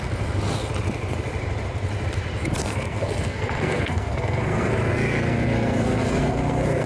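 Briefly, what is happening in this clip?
Suzuki Burgman scooter engine idling.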